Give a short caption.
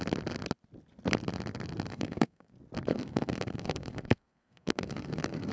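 Roller-skate wheels rolling over concrete paving blocks, a rough rattle with sharp clicks at the joints.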